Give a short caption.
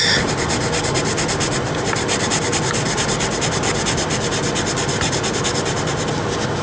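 Coloured pencil rubbing across drawing paper, a faint steady scratching, as the skin is shaded in a light base coat.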